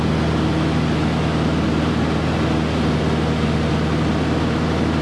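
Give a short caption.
Aero Boero AB-115 single-engine propeller plane heard from inside the cabin in flight: the piston engine and propeller run at a steady, loud drone with an even hum of airflow, with no change in power.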